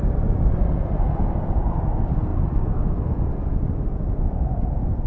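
Loud, deep rumbling noise with no clear tones, easing off slightly near the end.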